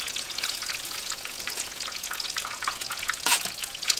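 Battered food deep-frying in hot oil: a steady crackling sizzle, with two sharper knocks near the end.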